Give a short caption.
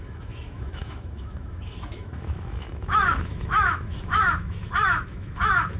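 Crows cawing.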